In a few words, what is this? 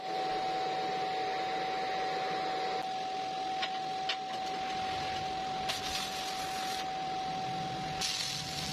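welding arc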